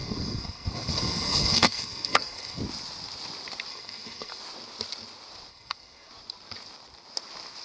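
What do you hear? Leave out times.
Wind rushing over the helmet microphone during a descent under a reserve parachute.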